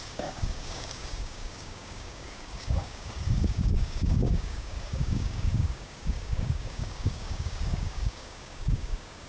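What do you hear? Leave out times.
Movement through tall young cereal crop at close range: irregular low thuds and rustling of stalks.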